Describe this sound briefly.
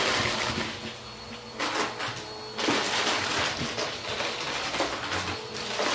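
Bissell upright vacuum running on carpet.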